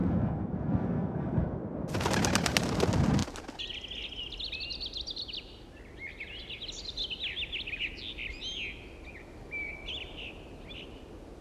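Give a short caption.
Birds singing and calling in many short chirps and whistles over a low steady background.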